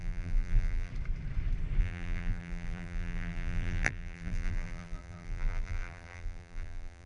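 Mountain bike rolling fast down a dirt singletrack: steady rumble and rattle of the tyres on the trail with wind rushing over the microphone, and one sharp click about halfway through.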